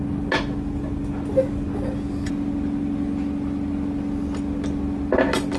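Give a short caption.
Metal vise parts of a small Wilton Chicago No. 3 bench vise clinking and knocking as it is put back together.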